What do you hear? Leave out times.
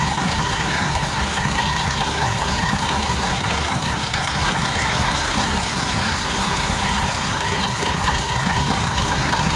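Massey Ferguson 260 Turbo tractor's turbocharged diesel engine running steadily at low revs while the tractor drives slowly.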